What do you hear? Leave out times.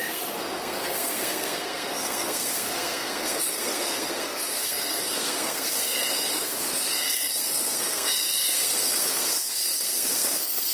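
BNSF intermodal freight train rolling past on curved track: the steel wheels squeal with several high ringing tones over the rumble of the cars.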